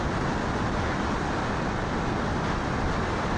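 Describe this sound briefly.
Steady rush of airflow over the microphone of a camera in flight, swelling and easing several times.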